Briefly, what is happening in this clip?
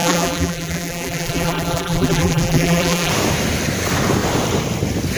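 Small sea waves breaking and washing up over a shell-grit beach, one after another, with wind buffeting the microphone.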